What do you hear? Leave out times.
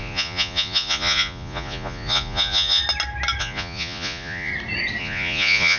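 Garden birds singing, with whistled and chirping calls throughout. A metal spoon clinks and scrapes against glass bowls.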